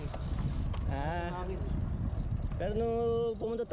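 Wind buffeting the microphone of a camera riding along on a moving road bike, a dense low rumble. A voice sings a bending phrase about a second in, then a loud drawn-out note near the end.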